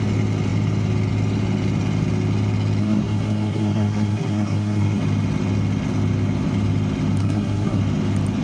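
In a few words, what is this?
boat engine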